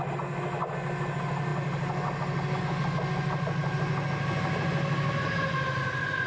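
Colas Rail Class 70 diesel locomotive with its GE PowerHaul V16 engine approaching on the line. It makes a steady low engine drone with higher whining tones above it, growing louder as it nears.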